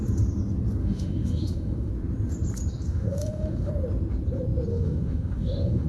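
A dove cooing in a run of short, low calls from about halfway through, with small birds chirping high and briefly earlier on. A steady low rumble runs underneath.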